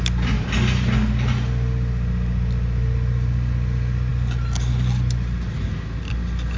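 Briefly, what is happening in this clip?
Light metal clicks and scrapes as V packings are pressed down into an airless sprayer pump's packing housing with a tool, over a steady low machine hum whose deeper tone cuts in and out.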